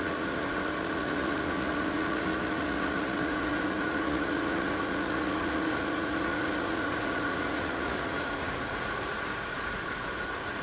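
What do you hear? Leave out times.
Motorcycle engine running on the move, with wind and road noise.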